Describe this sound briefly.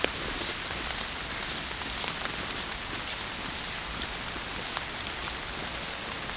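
Rain falling steadily, with many single drops ticking sharply through the even patter.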